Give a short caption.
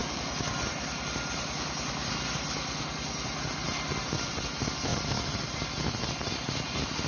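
Homemade bandsaw mill running steadily, its blade sawing lengthwise through an old teak beam as the beam is pushed through by hand.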